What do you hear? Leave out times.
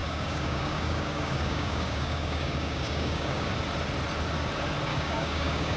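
Diesel engines of heavy MAN tractor units hauling oversize loads, a steady low engine rumble as the convoy approaches, with general road noise.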